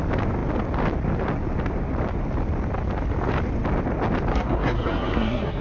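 Loud, steady wind noise on the microphone of a moving motorcycle.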